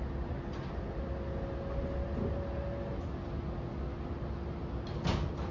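Interior running noise of an NSW TrainLink Oscar H set electric train: a steady low rumble with a constant hum. A single sharp knock sounds about five seconds in.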